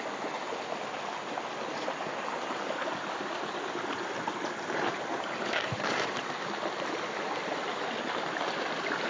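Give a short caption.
Shallow forest stream running over rocks, a steady rush of water.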